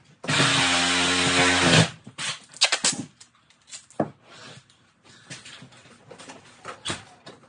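A loud, steady rasping sound lasting about a second and a half starts half a second in. It is followed by scattered knocks and clicks as a sheet-metal floor vent boot is handled and pressed into place.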